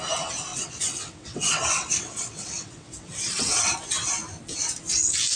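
Pencil scratching on paper in several short strokes with brief pauses between them, drawing curved petal outlines; faint.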